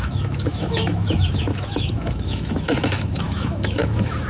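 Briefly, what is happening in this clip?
Chickens clucking, with many short, high, falling chirps. Over this come a few sharp metallic clicks of pliers cutting and prying the wire fastenings on a plastic crate.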